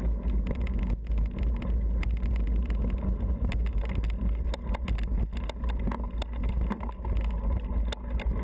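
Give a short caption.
Mountain bike ridden fast over rough dirt singletrack, heard through a handlebar-mounted camera: a constant heavy low rumble of mount vibration and wind, with frequent rattles and knocks as the tyres hit roots and stones.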